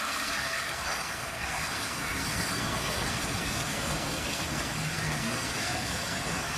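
Peppercorn A1 Pacific steam locomotive 60163 Tornado at close range: a steady hiss and rumble of steam, without distinct chuffs.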